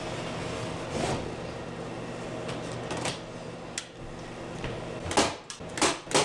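A staple gun firing four sharp snaps in quick succession near the end, fastening automotive carpet to a wooden table. A steady low hum runs underneath.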